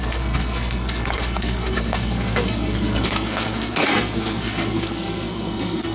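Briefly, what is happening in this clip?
A crusty baguette held crosswise in a small dog's mouth knocks against a door frame and cabinet.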